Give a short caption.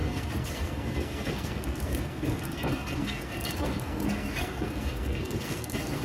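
Passenger train departing, heard from on board: a steady rumble with wheels clacking irregularly over rail joints and points as it pulls out of the station.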